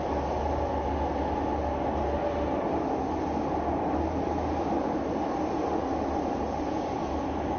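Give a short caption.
Kawasaki Heavy Industries C151 metro train running between stations, heard from inside the car: a steady, loud running noise with a low rumble beneath it.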